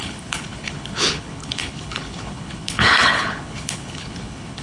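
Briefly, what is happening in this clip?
Fresh basil leaves and stems torn by hand and dropped into a bowl of pho: faint, crisp little snaps and clicks.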